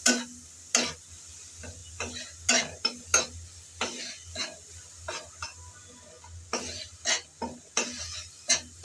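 Metal spatula scraping and tapping against a metal kadai as a thick onion and spice masala paste is stirred and fried with a little water. The strokes are irregular, about one or two a second, over a faint sizzle.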